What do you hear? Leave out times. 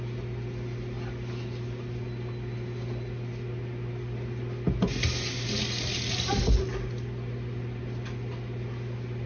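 Steady low hum of a small room.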